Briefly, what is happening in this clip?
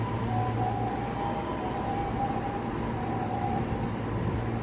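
Electric commuter trains at a station platform: a steady running rumble with a pulsing motor hum for most of the time.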